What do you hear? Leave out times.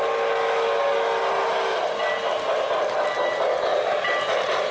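O-gauge three-rail model trains rolling along the track with a steady rumble.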